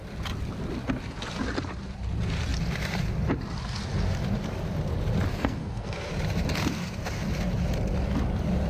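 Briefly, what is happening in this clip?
Dry palm fronds rustling and crackling as they are handled and pushed against close to the camera, over a steady low rumble.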